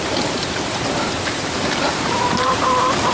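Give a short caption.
Chickens clucking.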